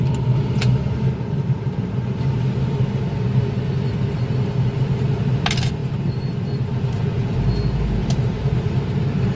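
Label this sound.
car interior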